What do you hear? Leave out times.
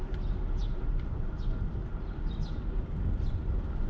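City street traffic rumbling steadily.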